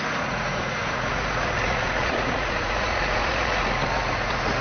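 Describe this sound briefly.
Tractor engine running steadily while driving a rootsaw that cuts tree roots underground.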